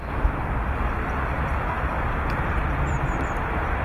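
Outdoor background noise: a steady low rumble with hiss, fading in just after the start. A few faint high chirps come near the end.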